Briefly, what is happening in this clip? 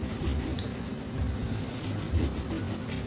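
Red crayon rubbing quickly back and forth on paper as an area is shaded in: a faint, steady scratching.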